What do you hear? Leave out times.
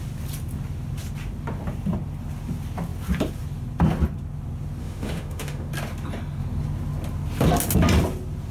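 Scattered light knocks and clatter of things being handled.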